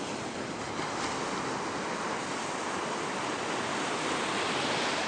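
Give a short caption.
Ocean surf: a wave breaking and its white water washing in over the shallows.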